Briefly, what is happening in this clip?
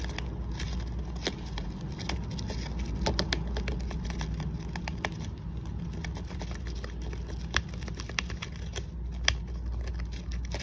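Dwarf hamster gnawing and scrabbling at a wooden chew stick in wood-shaving and paper bedding: rapid, irregular small clicks and crunches, over a steady low hum.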